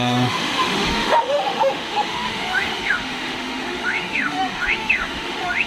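Small waves breaking and washing up a sandy beach, a steady rush of surf. Several short high squeals that rise and fall in pitch come through it in the second half.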